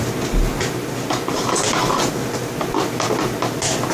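A low thump, then a run of irregular small clicks and taps from objects being handled on a table.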